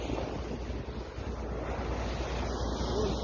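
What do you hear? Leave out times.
Sea water rushing and splashing along the hull of a moving yacht.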